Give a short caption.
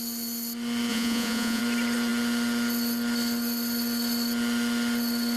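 JET bench grinder running with a steady hum while a high-speed steel fly cutter bit is pressed against its stone wheel in repeated short bouts of grinding, with pauses between as the bit is checked.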